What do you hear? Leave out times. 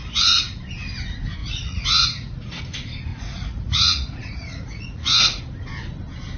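Lorikeets screeching.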